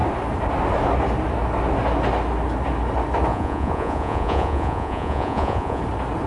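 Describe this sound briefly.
Tokyo Metro 10000 series electric train running.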